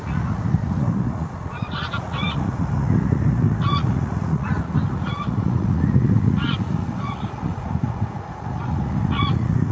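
Waterbirds calling: short, sharp pitched calls in small groups of two or three, over steady wind buffeting the microphone.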